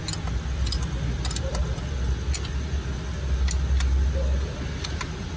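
Light metallic clinks and ticks of tools and parts being handled, about a dozen scattered irregularly, over a low steady rumble.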